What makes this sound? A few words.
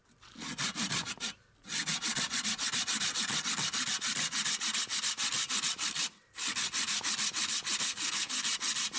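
woodworking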